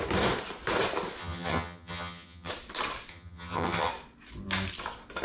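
Cardboard box being opened by hand: the flaps scraping and the paper instruction leaflet rustling, in a string of short scrapes and crinkles, the loudest about half a second in.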